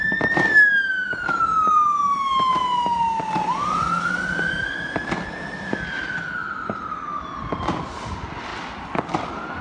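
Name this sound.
siren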